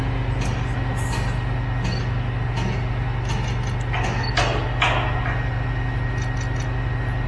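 Diesel engine of a fire brigade turntable ladder truck running steadily, powering the ladder while it is positioned. There are two short hisses about halfway through.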